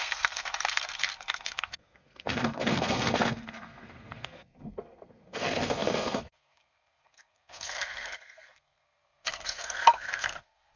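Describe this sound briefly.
A car tyre rolling over and crushing objects one after another, heard as a string of about a dozen short cracking, crunching and popping sounds.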